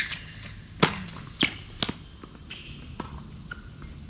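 Steady high-pitched insect drone, with a tennis ball bouncing a few times on the hard court before the serve, sharp knocks about half a second apart.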